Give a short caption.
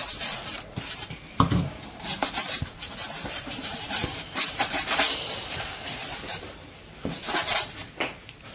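Toothbrush scrubbing the wet upper of a black Nike trainer with baking soda solution: quick bristly strokes in runs, with short pauses between them.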